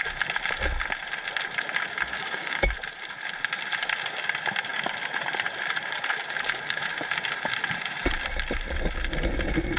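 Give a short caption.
Underwater sound picked up through a submerged camera: a steady mechanical whine made of several fixed tones.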